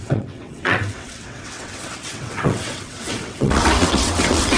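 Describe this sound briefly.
Hands scooping and squeezing chopped meat samsa filling in a metal bowl and pressing it into dough.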